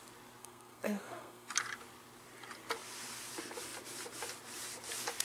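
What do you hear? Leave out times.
Clothes iron handled and pressed over a small spray-starched fabric swatch on a padded ironing surface.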